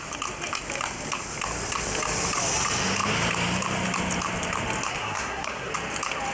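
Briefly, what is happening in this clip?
New Forest pony's hooves clip-clopping on tarmac in an even, quick rhythm as it pulls a carriage along.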